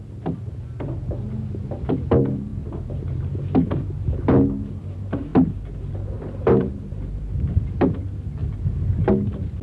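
Heavy blows of hand tools on hardwood boat timbers, about eight knocks at uneven spacing, each ringing briefly, over a steady low hum.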